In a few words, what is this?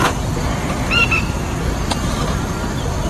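outdoor ambience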